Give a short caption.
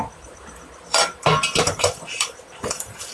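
Stainless steel pots, pans and plates clanking against one another as a saucepan is pulled out of a basket of utensils. The clanks and clinks come at irregular moments, and some ring briefly.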